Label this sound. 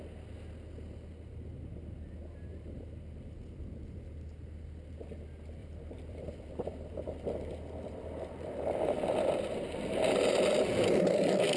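drift trike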